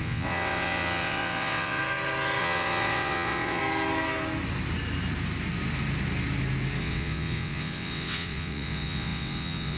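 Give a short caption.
Diesel freight locomotive's air horn sounding a chord in a string of long blasts with short breaks as the train nears a road crossing.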